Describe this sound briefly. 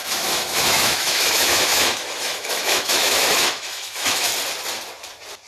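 Thin plastic bag rustling and crinkling as it is handled, in uneven stretches.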